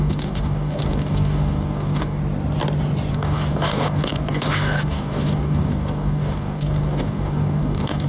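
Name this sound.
hair clips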